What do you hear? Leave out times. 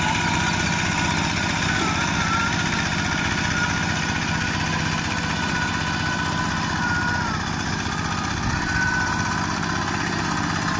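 Two-wheel hand tractor's single-cylinder diesel engine running steadily as the machine churns through a flooded, muddy paddy field.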